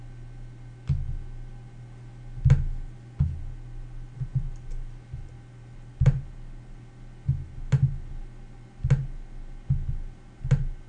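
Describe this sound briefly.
Computer mouse clicking about a dozen times at irregular intervals, each click carrying a dull knock, over a faint steady hum.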